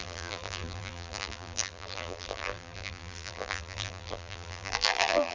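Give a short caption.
Flaky egg-yolk pastry being bitten and chewed close to the microphone: irregular crisp crunches and crackles as the layered crust breaks, with softer chewing between bites.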